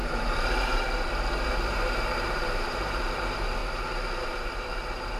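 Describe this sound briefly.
Fendt 926 tractor's MAN diesel engine running hard, with a deep rumble and a faint high turbo whistle.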